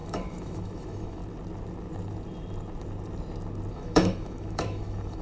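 Jamun fruit pulp bubbling at the boil in a metal pot as powdered country sugar is tipped in. Two sharp knocks a little past three and a half seconds in, about half a second apart.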